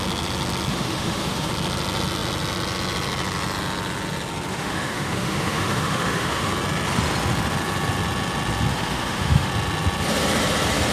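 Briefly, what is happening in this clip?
Nissan Pathfinder 2.5-litre four-cylinder turbodiesel engine idling steadily, heard close up from the open engine bay.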